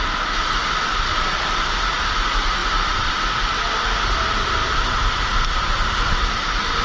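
Underground waterfall: a steady, even rush of falling water.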